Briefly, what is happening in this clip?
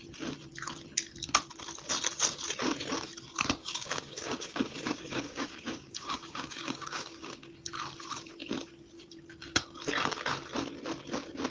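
Close-up crunching and chewing of bites of fluffy, frosty ice, many crunches in quick irregular succession, sped up to double speed. A faint steady hum runs underneath.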